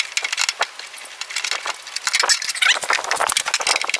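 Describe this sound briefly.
Phillips screwdriver backing screws out of the sheet-metal panel of a vertical pellet smoker: a busy run of small metallic clicks and scrapes.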